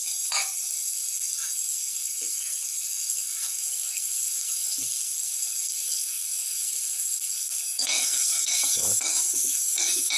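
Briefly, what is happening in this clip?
Sliced onions sizzling in hot ghee in a pan.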